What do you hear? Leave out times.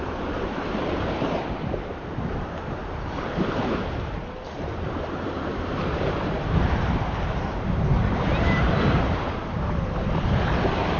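Waves washing onto the shore in a steady wash that swells and eases, with wind buffeting the microphone.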